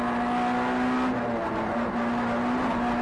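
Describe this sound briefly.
Hill-climb race car's engine heard from inside the stripped cabin, running hard at high revs.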